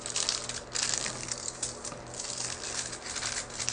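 Aluminium foil crinkling faintly in irregular little crackles as it is folded and pressed flat by hand.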